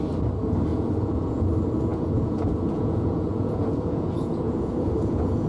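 London Metropolitan Electric Tramways tramcar 331 running along the track, heard from inside the saloon: a steady low rumble and hum with a few light clicks.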